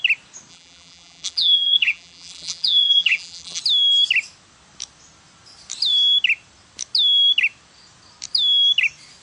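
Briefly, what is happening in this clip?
Lure-call recording of the red-headed prenjak, a small songbird.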